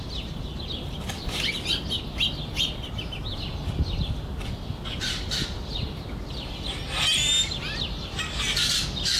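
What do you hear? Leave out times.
Small songbirds, house finches and sparrows, chirping.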